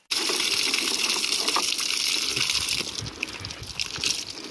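Water gushing out of a plastic gallon jug, giving way after about three seconds to a few light knocks from the jug being handled.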